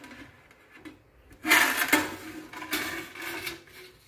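Stainless-steel pressure cooker being opened: after a few soft clicks from the locking handle, the metal lid scrapes and rubs against the pot rim in two rasping stretches as it is worked free and lifted off.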